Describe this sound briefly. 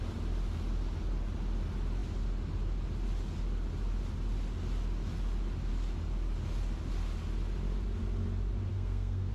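Wind buffeting the microphone over the steady rush of turbulent, foaming tidal current churning around a sightseeing ship, with the ship's engine humming low underneath.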